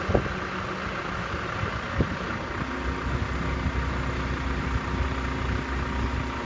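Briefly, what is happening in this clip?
Diesel engine of an excavator idling steadily.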